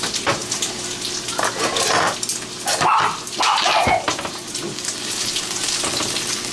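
A dog barking a few short times, about two, three and three and a half seconds in, over a faint steady hum.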